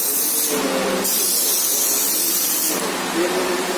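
Airbrush spraying paint in two bursts of high hiss: the first stops under a second in, the second starts just after a second and runs about two seconds. A steady low hum carries on underneath.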